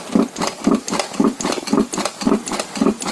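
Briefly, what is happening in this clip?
Tin-can Stirling engine running.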